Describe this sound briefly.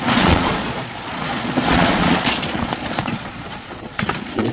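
Steady high-pitched drone of forest insects at several pitches, with scattered clicks and rustling.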